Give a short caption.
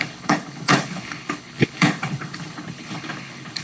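Cordless drill-driver backing screws out of a plastic pump housing: a few scattered light clicks and knocks.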